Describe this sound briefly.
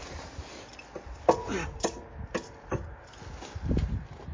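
Metal parts of a snowplow shoe mount clinking and knocking as they are worked by hand.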